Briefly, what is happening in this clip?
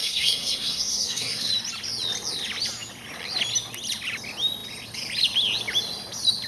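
A dense chorus of many birds chirping and calling at once, quick high-pitched notes and sweeping whistles overlapping without a break.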